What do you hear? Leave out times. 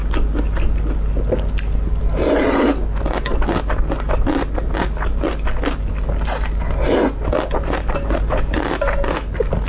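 Close-miked eating: biting into and chewing a soup-soaked fried egg and rice noodles in spicy broth, with many small wet chewing clicks and several louder slurps of noodles and soup. A steady low hum runs underneath.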